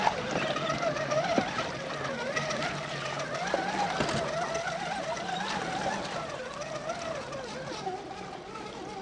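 Scale RC crawler's brushed electric motor and gear transmission whining, the pitch wavering up and down with the throttle, with a few short knocks along the way. It slowly grows fainter as the truck drives off.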